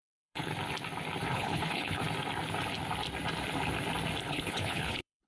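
Wok of coconut-milk vegetable soup (sayur lodeh) bubbling on the stove: a steady hiss with many small pops from the bubbles. It starts after a brief gap and cuts off suddenly near the end.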